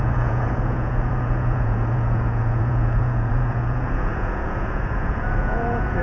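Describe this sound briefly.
Fire truck's engine and road noise heard from inside the cab while driving, a steady low drone with a constant hum through most of it.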